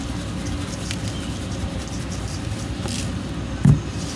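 Dry rub shaken from a plastic shaker jar onto raw chicken thighs in a stainless steel bowl: faint scattered ticks over a steady low hum, with one sharp thump a little over three and a half seconds in.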